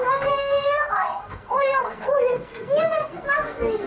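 A young child's high-pitched voice: one long held call, then several shorter calls that rise and fall in pitch.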